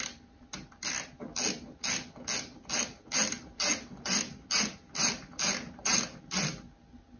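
Small ratchet wrench clicking in an even rhythm, about two clicks a second, as it turns the cap back over the low-fire adjustment screw on the boiler's gas valve. The clicking stops a little over a second before the end.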